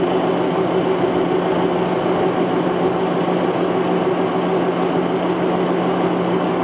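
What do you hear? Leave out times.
Boat travel lift's engine and hydraulics running steadily while lowering a sailboat in its slings into the water.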